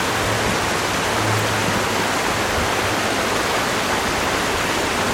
Yongfeng Rd., Tucheng Dist., New Taipei City - the stream
sound of water streams, Beside streams, Traffic Sound
Zoom H4n +Rode NT4
New Taipei City, Taiwan, 16 February 2012